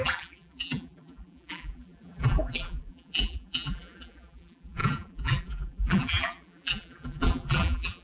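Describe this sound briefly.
A steel butter knife prying at the pop-up drain stopper of a clogged bathroom sink under standing water: a string of irregular metal clicks and knocks with small wet splashes.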